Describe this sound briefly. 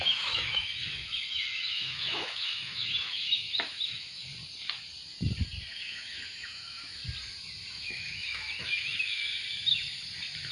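Outdoor chorus of birds chirping rapidly and continuously, over a steady high hiss.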